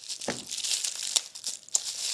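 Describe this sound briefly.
Packaging crinkling and tearing as it is unwrapped by hand.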